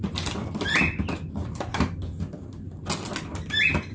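Cardboard advent calendar boxes and small packages being handled: a run of rustles and light clicks, with two short high squeaks, about a second in and near the end.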